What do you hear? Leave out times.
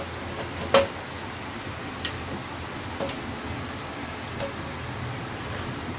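Screwdriver turning screws in a typewriter's bottom cover: scattered light clicks and ticks of metal on the screws and plastic case.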